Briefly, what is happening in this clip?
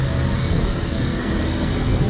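Caterpillar AP655F asphalt paver's diesel engine and paving machinery running steadily at working load, a loud, even hum with a constant mechanical rush over it.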